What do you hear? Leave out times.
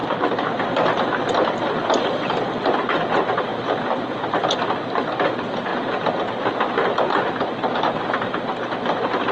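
Rain falling in a thunderstorm, with irregular sharp ticks of drops hitting close to the microphone over a soft steady hiss.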